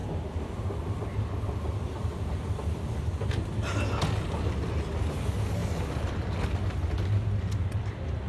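Steady low rumble of a metro station, with a few sharp clicks and taps in the second half.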